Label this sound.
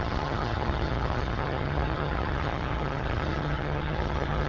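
truck engine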